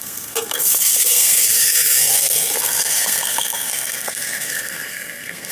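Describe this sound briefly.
Caldereta stew sizzling as it is stirred with a utensil.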